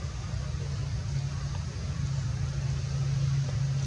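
A low, steady engine hum, like a vehicle idling, that grows louder about a second in and holds.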